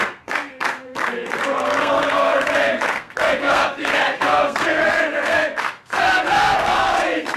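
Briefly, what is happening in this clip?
A team of young men singing together loudly while clapping in a steady rhythm.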